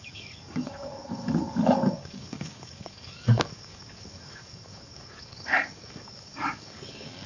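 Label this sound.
cattle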